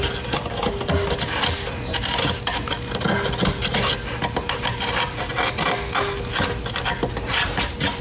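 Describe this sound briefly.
Hobby knife blade cutting and scraping through wood, squaring a row of drilled holes into a slot in a model airplane's fuselage side: a run of irregular scratchy scrapes and small clicks.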